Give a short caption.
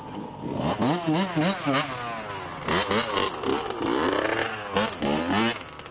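85cc two-stroke dirt bike engine revving up and down repeatedly as it is ridden.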